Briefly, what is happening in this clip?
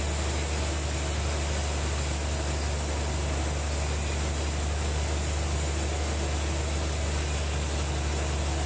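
Large band sawmill running with a loud, steady low hum from its drive, unchanging throughout.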